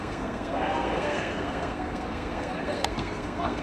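Footballers' distant shouts and calls across an open pitch over steady outdoor background noise, with one sharp knock about three seconds in.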